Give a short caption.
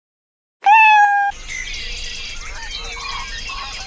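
Grey crowned cranes honking.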